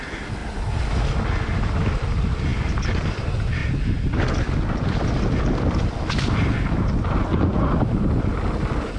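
Wind buffeting the microphone over the rumble of a mountain bike rolling fast down a dirt trail, building up about half a second in and then holding steady, with a few sharp knocks from the bike over the bumps.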